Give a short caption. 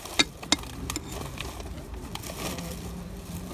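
Small hand hoe scraping and digging in loose soil, with three sharp clicks.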